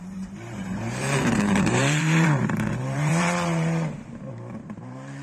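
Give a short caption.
Rally car passing on a snowy stage.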